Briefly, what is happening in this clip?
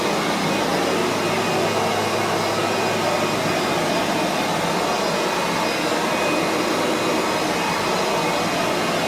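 Kirby G3 upright vacuum running steadily with its buffing head fitted, buffing wax off a laminate floor. A steady high whine sits over the motor noise.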